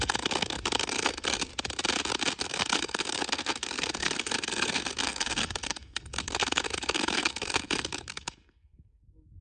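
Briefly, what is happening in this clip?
A Cuckoo ground fountain firework (whistler with crackling balls) going off.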